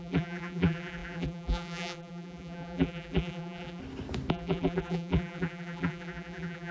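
Stylus tip tapping and scratching on an iPad's glass screen as words are handwritten: faint, irregular sharp ticks, with a quick run of them about four seconds in.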